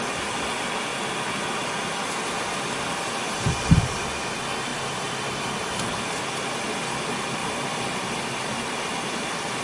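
Steady whooshing hiss of the UP! Mini 3D printer's cooling fan running, with a brief low thump about three and a half seconds in and a light click about two seconds later.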